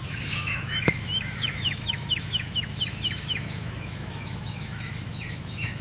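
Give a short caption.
Birds chirping and giving rapid trills over a steady, high-pitched insect drone.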